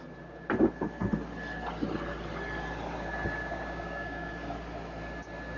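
Two knocks in the first second as the camper box door is opened and someone steps in, then the steady rush of a 12/24-volt DC mini-split air conditioner's indoor unit blowing air, with a thin steady whine over it, running just after its refrigerant charge.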